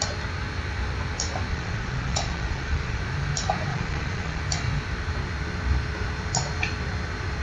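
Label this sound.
computer mouse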